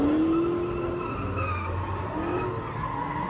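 A car driven hard: a pitched note that rises and then holds for about a second, followed by two shorter swoops.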